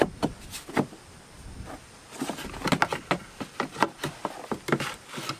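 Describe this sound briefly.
Thin plywood floor panels knocking and clattering against each other and the van floor as they are shifted and fitted around a seat-rail mount.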